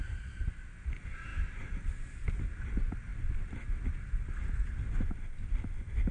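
Bicycle being wheeled from the platform into a SkyTrain car: low rumble of movement and handling on the camera's microphone, with a string of clicks and knocks in the second half. A steady high whine fades out in the first second.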